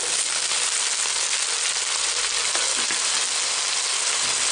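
Water poured into hot oil and browned sliced onions in a kadai, setting off a steady, loud sizzle.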